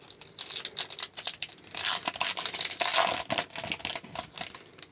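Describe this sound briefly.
A hockey card pack's wrapper being torn open and crinkled.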